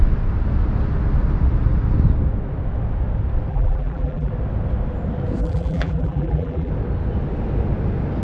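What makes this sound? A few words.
stream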